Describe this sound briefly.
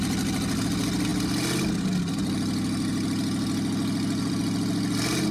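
Packard 356 marine straight-eight engine, freshly rebuilt, idling steadily.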